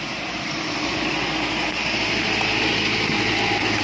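Stihl MS 660 chainsaw's large two-stroke engine idling steadily, growing slightly louder.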